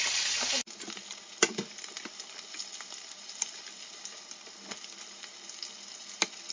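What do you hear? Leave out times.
Chicken broth boiling in a stainless steel pot: a steady bubbling hiss with scattered pops and clicks.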